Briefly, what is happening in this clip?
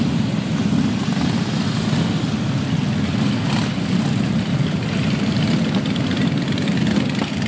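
A large group of motorcycles rumbling steadily as they ride past.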